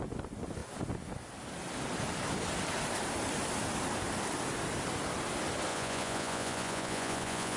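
Lake Superior waves breaking and washing over a bare rock shoreline, with wind buffeting the microphone. About one and a half seconds in, the sound grows into a louder, steady rush of surf.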